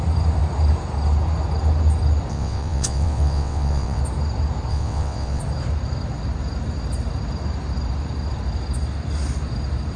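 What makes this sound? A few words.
crickets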